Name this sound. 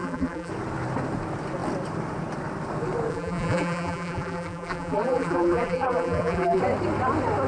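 car engine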